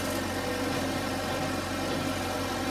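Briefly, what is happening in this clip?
Massey Ferguson 383 diesel tractor engine running at a steady speed while the tractor mows pasture with a rotary cutter (bush hog).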